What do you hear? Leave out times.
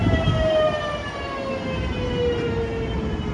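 Flytoget airport express electric train arriving.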